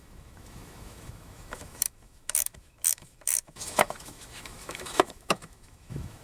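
A 10 mm ratcheting wrench clicks in about four quick spurts, roughly two a second, as it loosens a car battery terminal clamp nut. Then come a few sharper metal clicks.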